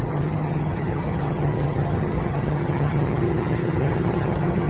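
A ferry's diesel engine running, a steady low drone with a faint constant hum above it.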